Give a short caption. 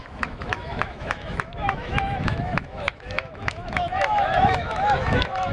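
Track-meet spectators talking and calling out.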